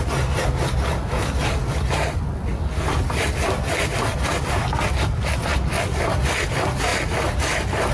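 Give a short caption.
Wheel brushes scrubbing a soapy alloy wheel: quick rhythmic back-and-forth strokes of wet bristles over the spokes, over a steady low hum.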